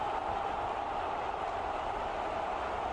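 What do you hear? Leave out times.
Football stadium crowd cheering the home side's goal.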